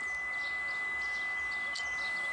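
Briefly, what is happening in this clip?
Railway platform ambience: a murmur of waiting passengers and birds chirping, over a steady high-pitched whine, with an approaching electric multiple unit train faint underneath.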